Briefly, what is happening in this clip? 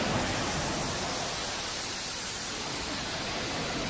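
Jet engines of a carrier-based MiG-29-type fighter running at high power: a loud, steady rushing noise.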